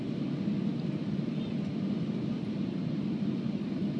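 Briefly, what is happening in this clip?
Airbus A330-300 cabin noise during the descent to land: a steady low drone of the jet engines and airflow over the fuselage, heard from inside the cabin.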